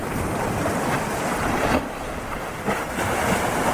tondatei.de: cala llombards
wellen, meer, brandung